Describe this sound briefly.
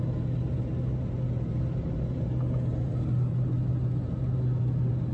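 New Holland TX68 Plus combine harvester running under load, heard from inside the cab: a loud, steady drone from its Iveco engine and threshing machinery.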